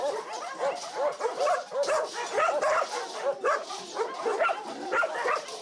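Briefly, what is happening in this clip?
Many dogs barking at once in a loud, unbroken chorus of overlapping barks.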